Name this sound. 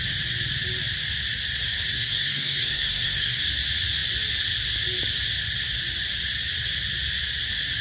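insects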